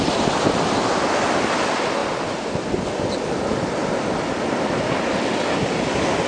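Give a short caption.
Surf washing onto a sandy beach.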